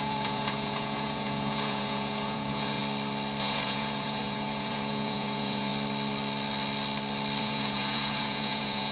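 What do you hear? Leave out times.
AC TIG welding arc on aluminium from a Fronius MagicWave 2200: a steady buzzing hum with a strong hiss.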